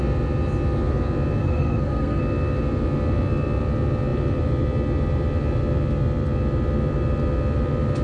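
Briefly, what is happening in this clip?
Airbus A320's jet engines and rushing air heard from inside the passenger cabin during the climb after takeoff: a loud, steady rumble with a steady hum over it.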